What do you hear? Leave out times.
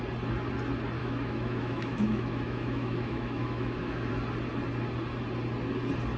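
Steady low hum over an even hiss of room noise.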